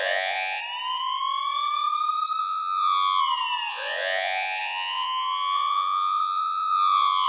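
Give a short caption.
Siren wailing in a steady cycle.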